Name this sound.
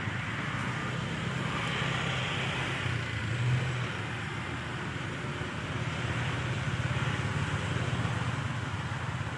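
vehicle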